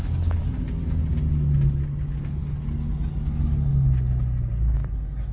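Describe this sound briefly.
Car engine running at low speed, heard from inside the cabin while the vehicle creeps along and pulls up to park.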